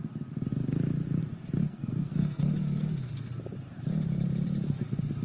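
Yamaha YZ250F motocross bikes' four-stroke single-cylinder engines running at idle, their pitch and loudness rising and falling unevenly as the throttles are blipped.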